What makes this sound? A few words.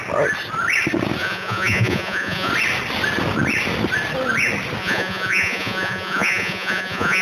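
whip-poor-will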